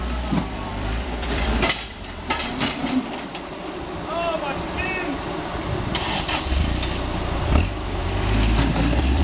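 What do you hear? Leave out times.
Rock-crawler buggy's engine working under load as it climbs a steep rock ledge, revving up and dropping back again and again.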